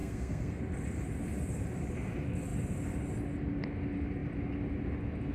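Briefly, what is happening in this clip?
Escalator running, a steady low rumble from its moving steps and drive, heard while riding it upward.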